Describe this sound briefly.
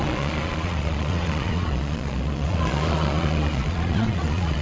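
Busy street ambience: many people talking at once over a steady low rumble of road traffic and engines.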